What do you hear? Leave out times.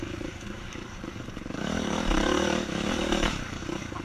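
Honda CRF dirt bike's four-stroke engine being ridden hard, its pitch rising and falling over and over as the throttle is opened and closed and the gears are shifted. Short knocks from the bike bouncing over the track run through it.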